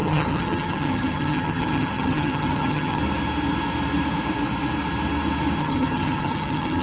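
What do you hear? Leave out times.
Flashforge 3D printer's fans whirring steadily after the print has finished, a steady whir over a low hum.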